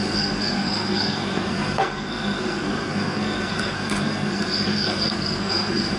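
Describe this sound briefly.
Saw blade of a Leatherman Super Tool 300 EOD multi-tool cutting a metal tube held in a bench vise.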